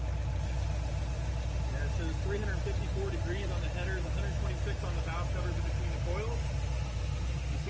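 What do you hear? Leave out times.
Car engine idling steadily with the hood open, a continuous low hum; the engine is warm, with coolant flowing through the upper radiator hose.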